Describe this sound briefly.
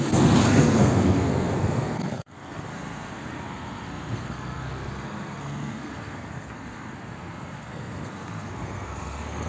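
City buses, including articulated buses, driving past on a road: diesel engines running and tyre noise, in several short clips with abrupt cuts.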